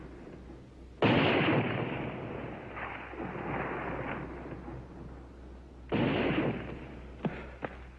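Two pistol shots fired into the air, about five seconds apart, each with a long echo dying away. The first shot is the louder.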